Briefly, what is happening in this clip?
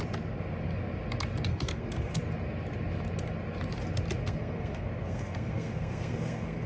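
Typing on a computer keyboard: irregular runs of key clicks with short pauses, over a steady low hum.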